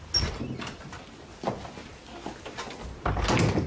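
Door sounds: a sharp latch click with a brief squeak about a third of a second in, a few lighter knocks, then a louder bang near the end as the door shuts.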